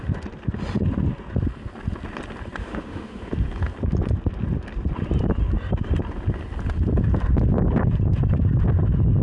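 Wind buffeting the microphone while a mountain bike rattles and clatters over rough trail, with many short knocks. The wind rumble gets louder about seven and a half seconds in.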